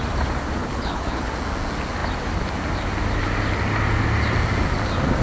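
Steady low rumble of wind on the microphone mixed with bicycle tyres rolling along a paved canal towpath.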